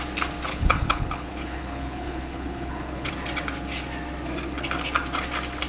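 Kitchen knife sawing through a toasted bread snack topped with crunchy aloo bhujia, giving clusters of short crisp crackles and scrapes as the blade cuts the toasted crust and rubs the ceramic plate. A dull knock about a second in.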